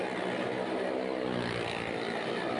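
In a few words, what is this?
vehicle engines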